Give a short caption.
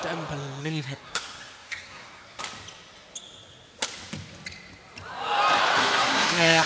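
Badminton rally in an indoor arena: rackets strike the shuttlecock again and again, and players' shoes squeak on the court mat.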